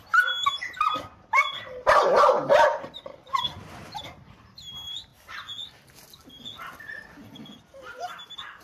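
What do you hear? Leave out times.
American Staffordshire terrier whining and barking.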